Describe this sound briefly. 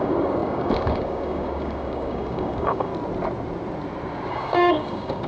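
Steady road and engine noise heard inside a moving car.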